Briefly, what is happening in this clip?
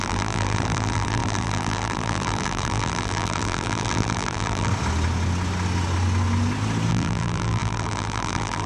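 Heavy diesel engines of a Mack dump truck and construction machinery running near idle.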